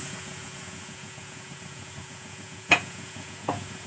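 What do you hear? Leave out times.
Tamarind liquid sizzling in a hot nonstick kadai just after it is poured in, the hiss slowly dying down.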